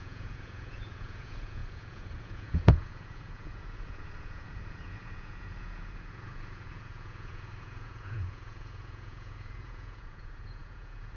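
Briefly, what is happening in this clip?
Steady rumble and road noise of vehicle travel.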